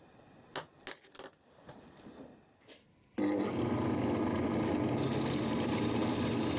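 A few sharp taps as an awl marks a hole centre, then a benchtop drill press starts up and runs steadily, its twist bit boring into a wooden block. The cutting grows hissier about four and a half seconds in as the bit goes deeper.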